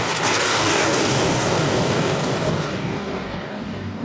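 Royal Malaysian Air Force MiG-29's twin RD-33 turbofan engines, heard as loud jet noise from the fighter in display flight; the noise eases off after about three seconds.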